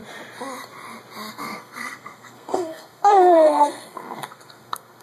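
Infant babbling in short, soft sounds, with one louder drawn-out vocal sound that slides down in pitch about three seconds in.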